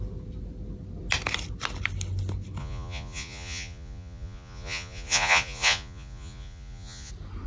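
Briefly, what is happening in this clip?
A handful of sharp clicks and light taps.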